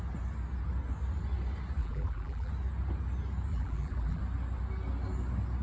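A 1937 PCC streetcar running away along the track, heard as a steady low rumble.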